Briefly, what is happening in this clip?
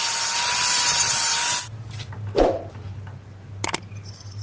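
Angle grinder cutting into a steel tube.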